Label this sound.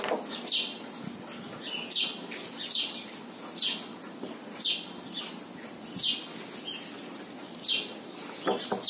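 bird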